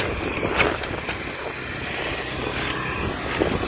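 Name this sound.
footsteps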